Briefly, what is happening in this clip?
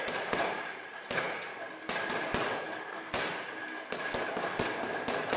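Boxing gloves striking a hanging punching bag in a series of irregular sharp punches, often landing in quick pairs.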